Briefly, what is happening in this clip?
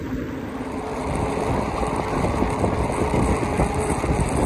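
Wind buffeting the microphone of a camera carried on a moving bicycle, a dense, uneven rumble mixed with road noise from riding on asphalt.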